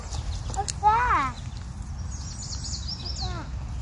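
A person's voice gives a short high call that rises and falls about a second in, and a fainter one near the end. Between them comes a quick run of high, thin bird chirps, over a steady low rumble.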